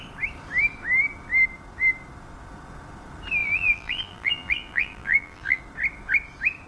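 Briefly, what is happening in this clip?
Cucak ijo (greater green leafbird) singing in full voice.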